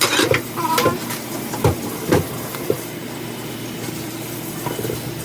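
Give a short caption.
Kitchen tap running steadily into a sink while beef stew meat is rinsed.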